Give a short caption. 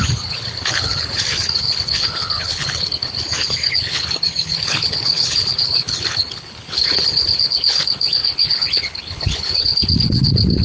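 Crickets trilling steadily in a high, pulsing chirr.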